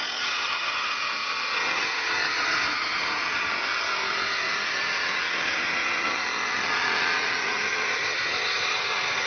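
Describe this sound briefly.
Cordless jigsaw cutting a straight line through a van's thin steel roof panel.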